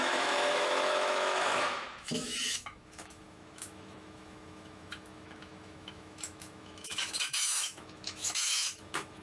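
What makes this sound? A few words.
power drill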